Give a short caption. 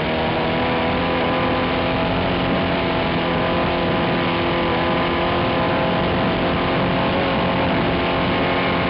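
RC model aircraft engine running steadily on the ground.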